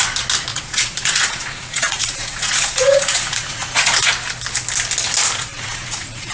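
Crinkling of Trick or Trade trading-card packs and wrappers being handled: a string of short, irregular crackly rustles.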